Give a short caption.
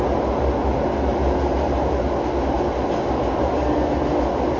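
Ride noise inside a Metrô-DF série 1000 electric metro train running along the line: a steady rumble of wheels and running gear.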